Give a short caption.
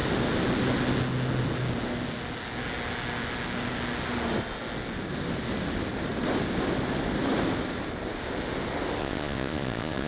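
Wind rushing over the onboard camera's microphone on an electric RC aerobatic plane in flight, with the brushless motor and propeller's drone coming and going as the throttle changes.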